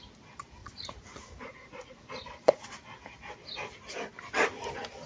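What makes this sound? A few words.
dog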